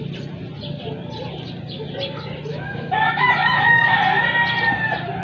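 A rooster crowing once, a single long call of about two seconds starting about three seconds in.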